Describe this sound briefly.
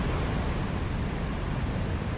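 Mountain river flowing over low rapids: a steady rushing of water, heaviest in the low end.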